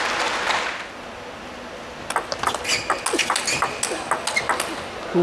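A fast table tennis rally: the plastic ball clicks sharply off bats and table many times in quick succession for about two and a half seconds. Applause fades away at the start, and crowd noise rises again near the end.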